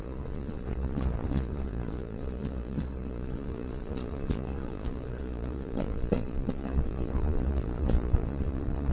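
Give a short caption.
Passenger train running at speed, heard on board.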